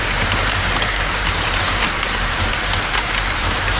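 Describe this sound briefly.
HO-scale model trains, an E5 series Shinkansen and a container freight train, running on KATO Unitrack.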